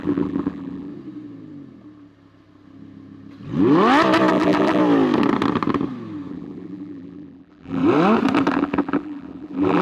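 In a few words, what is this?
car engine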